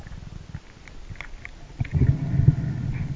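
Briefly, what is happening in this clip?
Muffled underwater noise in murky fresh water.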